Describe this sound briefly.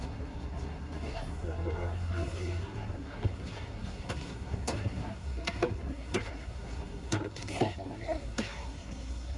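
Street-stall ambience: a steady low rumble of traffic and background voices, with scattered sharp clicks and clatters of metal utensils and dishes as noodles are mixed in a metal pan and plated.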